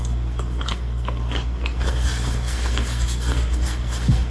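Close-miked chewing with the mouth closed: faint moist clicks and smacks over a steady low hum, with a single soft thump near the end.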